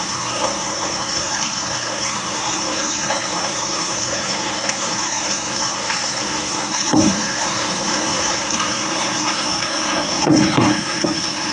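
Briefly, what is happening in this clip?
Heavy rain pouring steadily, with water spilling off a leaking gutter.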